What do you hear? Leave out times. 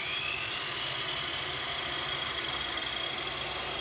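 Makita LS1040 miter saw's universal motor, fitted with a new DCA replacement armature, switched on and run up.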